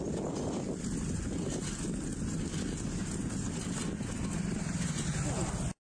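Wind buffeting the microphone of a camera carried on a moving bicycle, a loud steady rumble and hiss that cuts off suddenly near the end.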